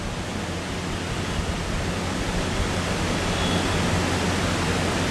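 Steady hiss over a low hum, with no distinct event; the hand instrument pressing cement into the tooth makes no sound that stands out.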